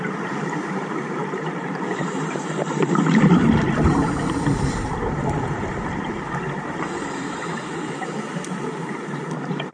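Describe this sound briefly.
Scuba diver breathing through a regulator underwater.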